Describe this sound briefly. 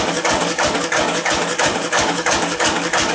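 1953 Lister CS 3.5 HP single-cylinder diesel stationary engine running steadily, its firing strokes making a rapid, even beat.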